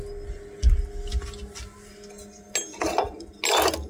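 Scattered light clicks and knocks with a short rustling scrape about three and a half seconds in, over a steady faint hum.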